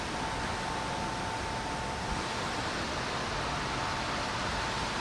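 Steady rushing of a shallow river current running over rocks and riffles, with a faint thin high tone held steady underneath and a single small click about halfway through.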